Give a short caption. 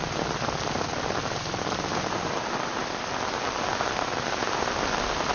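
Steady rain, an even hiss without pauses.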